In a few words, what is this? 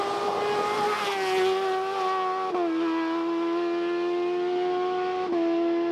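race car engine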